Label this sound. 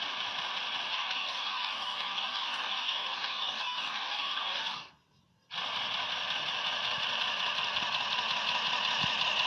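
sewing machine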